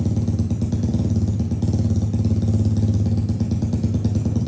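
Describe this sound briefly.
Modified Yamaha Aerox scooter's single-cylinder engine warming up on its stand.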